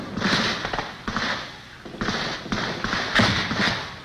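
Small-arms fire: several single shots at irregular intervals, each with a decaying echo, the loudest about three seconds in.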